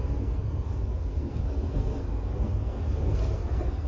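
Passenger train running, a steady low rumble of the wheels and carriage heard from inside the compartment.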